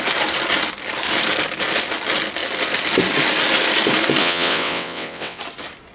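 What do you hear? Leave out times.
Clear plastic packaging bag crinkling and rustling as it is worked off a coiled headphone cable.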